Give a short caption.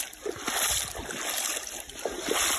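Footsteps wading through shallow creek water in shoes, each step splashing and sloshing.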